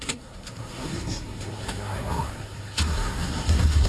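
A car engine starts and runs with a steady low rumble that comes in about a second in and gets noticeably louder near the end, with voices over it.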